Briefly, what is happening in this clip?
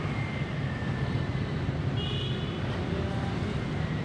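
Steady city street traffic, motorbikes and cars passing close by.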